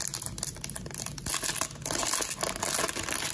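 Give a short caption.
The foil wrapper of a Certified football card pack being torn open and crinkled.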